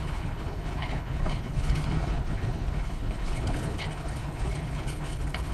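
A bicycle's freewheel ticking as the rider coasts, with a steady low rumble from the moving bike underneath it.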